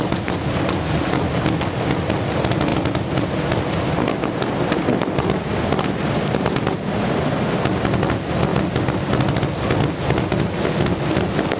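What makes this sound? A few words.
fireworks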